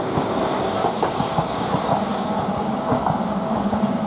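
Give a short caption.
Yokohama Minatomirai Railway Y000-series electric commuter train running along the line, its wheels clicking over the rail joints. It is loudest.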